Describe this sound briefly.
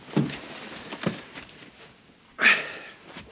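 Bedclothes rustling and scattered knocks and clicks as a man gets out of bed and moves about.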